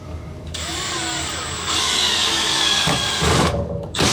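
Cordless drill driving screws into a wooden brace: the motor whirs for about three seconds starting just under a second in, getting louder partway through, then stops and a few sharp knocks follow near the end.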